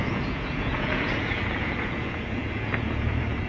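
A steady low mechanical hum with a hiss over it, and one short click about two and a half seconds in.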